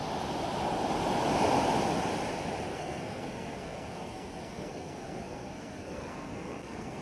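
Ocean surf breaking and washing up a sandy beach, a steady rush that swells as a wave breaks about one and a half seconds in.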